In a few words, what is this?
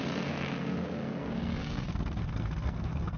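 powerboat engine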